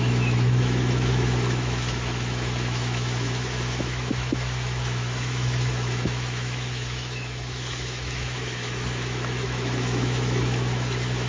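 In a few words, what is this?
rice transplanter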